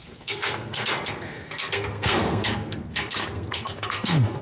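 Metal kennel gate with wire-mesh panels rattling and clanking as it is handled and pushed shut: a string of irregular sharp knocks and rattles.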